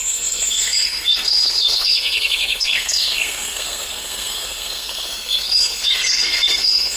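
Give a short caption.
Small birds chirping and trilling in quick repeated notes, several calls overlapping and coming in waves.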